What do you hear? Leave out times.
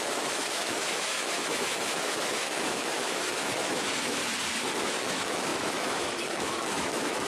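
Fireworks and firecrackers going off in a dense, continuous crackling barrage, steady throughout with no pauses and no single bang standing out.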